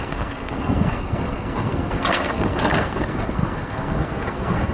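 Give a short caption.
Mountain bike rolling fast downhill on a dirt track: wind buffeting the onboard camera's microphone over the rumble of the tyres on the dirt, with scattered rattles and knocks from the bumps.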